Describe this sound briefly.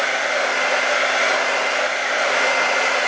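Handheld hair dryer running steadily to dry wet acrylic paint, a rush of air with a thin steady whine.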